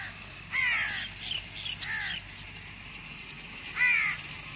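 Crows cawing: a handful of short, harsh calls, the loudest about a second in and again about four seconds in.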